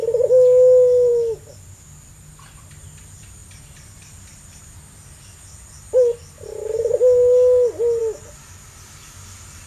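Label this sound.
collared dove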